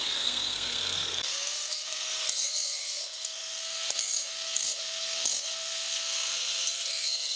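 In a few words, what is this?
angle grinder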